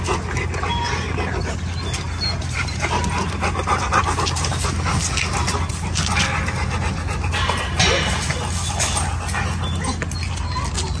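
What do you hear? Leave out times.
A Rottweiler panting, with a few scattered sharp clicks over a steady low rumble.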